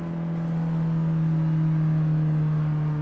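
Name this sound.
car engine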